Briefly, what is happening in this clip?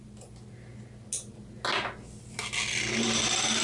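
Vintage Singer sewing machine's motor winding a bobbin.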